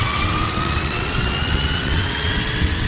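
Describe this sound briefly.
Tractor running with its rear-mounted grass mower: a steady low engine rumble.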